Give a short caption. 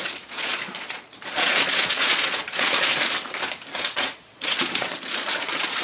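Clear plastic packaging bag crinkling and rustling as hands pull a boxed server out of it, uneven.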